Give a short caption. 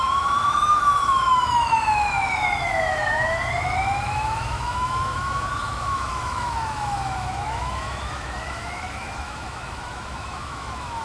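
Police escort sirens wailing, several overlapping, each slowly rising and falling.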